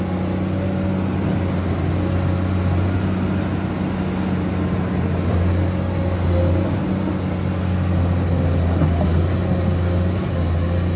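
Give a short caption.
Komatsu PC210 hydraulic excavator's diesel engine running steadily under working load, swelling a little as the machine digs and moves its boom and bucket.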